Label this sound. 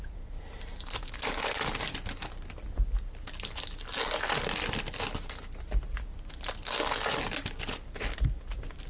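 card pack wrapper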